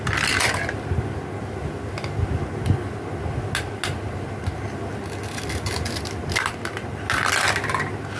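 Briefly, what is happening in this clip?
Plastic toy fruits with hook-and-loop joins being cut and pulled apart with a plastic toy knife and handled: light plastic clicks, taps and short rips.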